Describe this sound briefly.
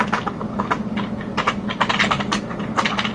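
Typing on a computer keyboard: irregular keystrokes, some in quick runs, while a function name is typed into a code editor.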